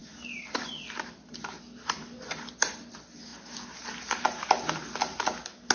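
A spoon beating butter, sugar and eggs together in a mixing bowl, knocking and clicking irregularly against the bowl.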